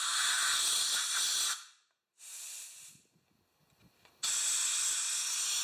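Compressed air from a shop air blow gun hissing as it is blown backwards through a plugged pressure washer line to clear the blockage. It comes in three blasts: a long one of about two seconds, a brief weaker one, then a steady blast from about four seconds in.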